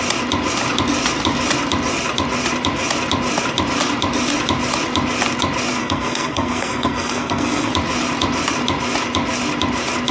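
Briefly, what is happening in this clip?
CNC spring coiling machine running, coiling and cutting 0.6 mm wire compression springs at a rated 120 a minute: a quick, even clicking over a steady motor hum with a few held tones.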